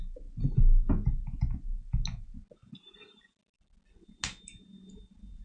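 Stylus tapping and clicking on a tablet screen during handwriting: a quick run of small clicks and soft knocks, then a pause and one sharper click about four seconds in.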